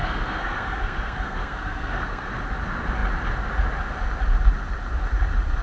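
Skis sliding and scraping over groomed, packed snow during a steady downhill run, with wind gusting on the skier's camera microphone.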